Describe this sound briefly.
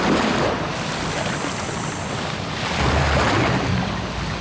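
Wind buffeting the microphone over the wash of the sea around a small boat.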